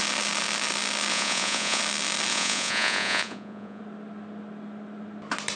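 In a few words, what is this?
welder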